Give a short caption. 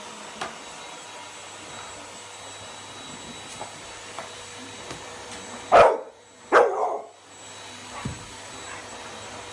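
A vacuum cleaner running steadily with a constant whine, while an American bully dog barks loudly at it.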